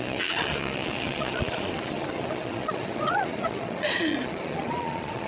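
Steady outdoor wash of wind and surf. A sharp loud cry or bump comes about half a second in, short high squeal-like voice sounds follow around three to four seconds, and a long steady high note sounds near the end.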